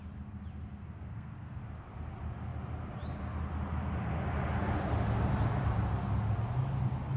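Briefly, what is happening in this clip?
A motor vehicle passing.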